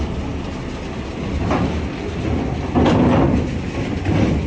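Heavy trucks driving off a ferry ramp: a loud, continuous low engine rumble with several knocks and clanks as wheels go over the ramp.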